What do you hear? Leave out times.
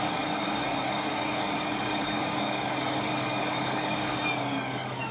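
Hot air rework station blowing air steadily while reflowing solder joints on a circuit board.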